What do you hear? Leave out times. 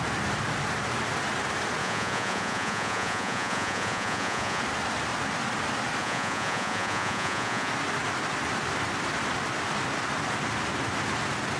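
Heavy rain in a steady, unbroken downpour: a loud, even hiss of rain beating down.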